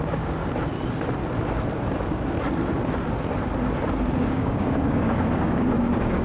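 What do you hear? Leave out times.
Traffic on a snow-covered city street.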